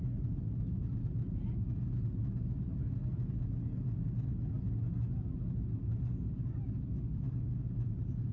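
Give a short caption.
Steady cabin noise inside an Airbus A330 airliner on its descent: the low, even drone of the engines and the airflow past the fuselage, with a faint low hum under it.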